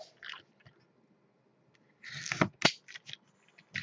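Trading cards and a foil card-pack wrapper being handled: a short crinkly rustle about two seconds in, with a few sharp clicks.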